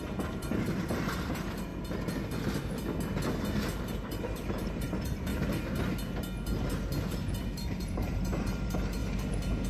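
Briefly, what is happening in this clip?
A caboose's air horn sounds the grade-crossing signal on one steady note: a long blast, a short one.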